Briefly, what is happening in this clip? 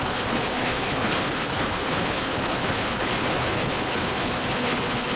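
Electric motor and propeller of a ParkZone F4U Corsair RC airplane running in flight, heard from a camera on the plane: a steady motor whine over a loud rush of air.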